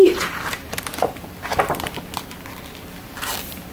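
A high, squeaky-toy squeal, imitating a squeaky rubber chicken, ends just after the start. Then come soft paper rustles and a few light clicks as a picture book's page is turned.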